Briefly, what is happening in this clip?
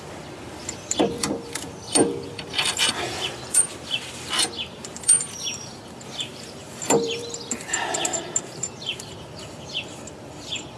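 Hand work at a bare wheel hub: scattered metal clinks and knocks of tools and parts, a few ringing briefly, with rags rubbing and wiping in between.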